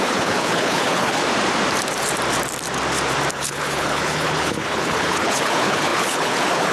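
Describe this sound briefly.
Steady rushing of running water, like a mountain stream, with a few faint clicks over it.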